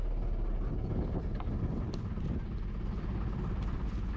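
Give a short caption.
Motor vehicle running slowly, heard from inside the cabin as a steady low rumble, with a few faint clicks.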